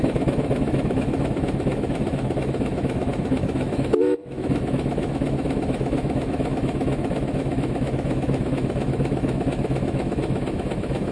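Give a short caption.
110 hp Case steam traction engine working under load on a brake, its exhaust beating steadily from the stack.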